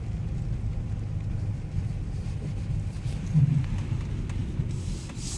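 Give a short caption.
Cabin noise in a BMW X6 driving over a muddy, rutted off-road track: a steady low rumble of engine and tyres with intermittent hissy swishes.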